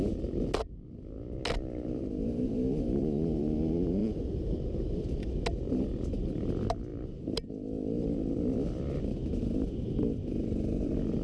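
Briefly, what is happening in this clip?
Enduro motorcycle engine heard from on the bike, its pitch rising and falling again and again with the throttle as it rides a rough trail, with scattered sharp knocks and clatter.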